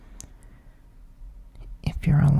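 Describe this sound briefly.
Close-microphone ASMR whispering and mouth sounds in short bursts.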